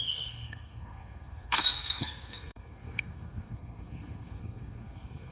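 A disc golf putt striking the metal chains of a basket: a loud, sudden chain rattle about one and a half seconds in that dies away within a second. A steady high-pitched insect drone runs underneath.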